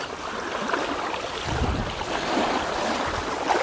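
Small river waves lapping at a sandy shore: an even wash of water with soft, irregular surges.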